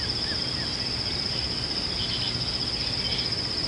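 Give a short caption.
Steady, unbroken high-pitched drone of insects in the bush, with scattered short bird chirps and calls over it and a faint low hum underneath.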